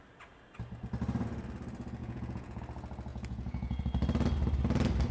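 Royal Enfield single-cylinder motorcycle engine starting about half a second in and idling with an even, rapid thump, then revved up several times near the end.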